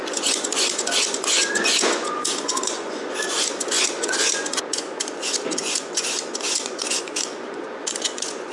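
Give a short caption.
A metal vegetable peeler scraping rapidly over raw potatoes, a long run of quick, rasping strokes.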